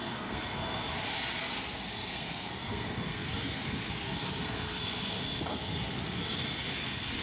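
Jet engines of a GOL Boeing 737 MAX 8 running steadily as the airliner rolls along the runway, a dense rushing noise with a faint high whine. A single short click sounds a little after halfway.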